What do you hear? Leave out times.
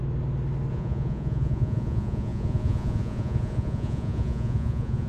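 Kenworth W900 semi-truck's diesel engine droning steadily under way, heard from inside the cab, with road noise.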